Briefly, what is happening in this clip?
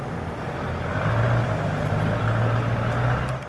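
Steady rumble of a freight train's tail end clearing the crossing.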